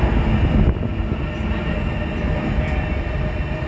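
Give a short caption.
Metro train running along an elevated bridge track.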